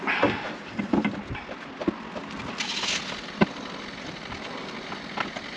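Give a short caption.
Wooden knocks and clatter as softwood battens are handled and set into a timber frame, with tools being put down, irregular throughout.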